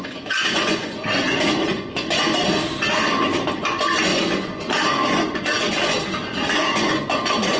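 Reverse hyperextension machine being worked for reps: its weighted swinging arm and loaded plates give off repeated sharp metallic clanks and clinks, roughly one to two a second.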